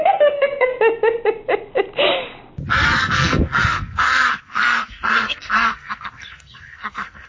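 A quick run of short, high vocal sounds, about five a second, for some two and a half seconds. Then, after a cut, an animal gives a string of short honking calls, about two a second.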